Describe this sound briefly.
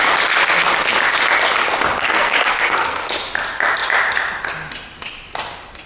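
Audience applauding.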